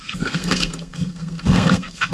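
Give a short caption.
Scattered small clicks and scrapes of a hand tool gripping and working the steel axle pins out of an RC truck's plastic front hub.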